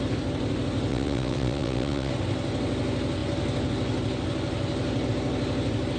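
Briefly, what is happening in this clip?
Big-block Mopar 440 V8 stroked to 512 cubic inches, with a flat-tappet cam and a carburettor, running on an engine dyno.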